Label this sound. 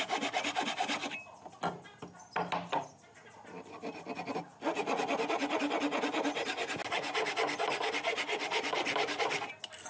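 wood rasping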